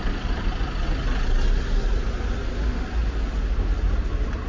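City road traffic: a steady low rumble of motor vehicles passing on the street, swelling briefly about a second in.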